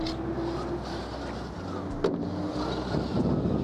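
Steady low rumble of a motor vehicle engine running, with a sharp knock right at the end.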